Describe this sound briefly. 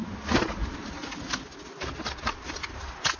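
Old weathered timber boards being wrenched apart and handled.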